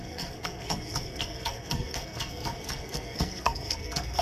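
Metal wire whisk beating fast in a glass bowl, knocking against the glass in a quick run of clicks, several a second. The jelly mixture is being whisked quickly over ice so that it sets in fine small bits.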